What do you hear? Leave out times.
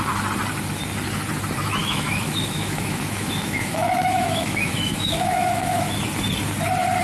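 Birds chirping and twittering.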